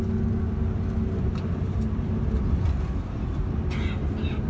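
Car engine and tyre noise heard from inside the car while driving: a steady low rumble with an even engine hum.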